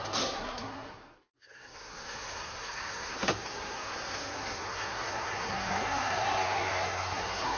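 Steady road and engine noise heard inside a moving car: a low rumble with tyre hiss that builds slowly. It drops out briefly about one and a half seconds in, then returns.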